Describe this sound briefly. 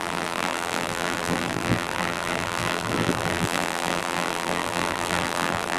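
Bulleid light pacific steam locomotive 34052 standing with a steady hiss of escaping steam.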